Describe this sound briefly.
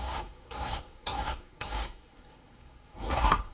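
Hand file, a 6-inch Grobet, rasping a brass keyhole escutcheon held in a vise.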